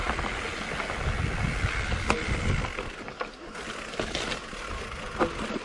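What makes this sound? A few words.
bike on trail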